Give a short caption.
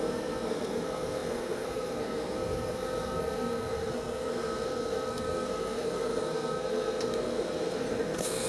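TIG welding arc on car-body sheet steel, a steady hum and hiss as filler rod is fed in to build up and close a trim hole.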